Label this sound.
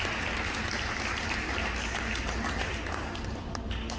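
applause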